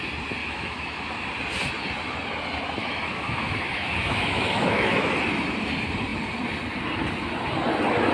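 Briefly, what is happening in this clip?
Road traffic: a series of vehicles passing one after another, each a swell of tyre and engine noise that rises and fades.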